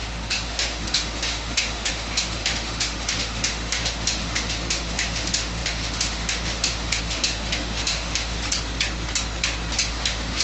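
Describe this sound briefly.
Electric stone flour mill (atta chakki) running, driven by a 25 HP electric motor through a long flat belt.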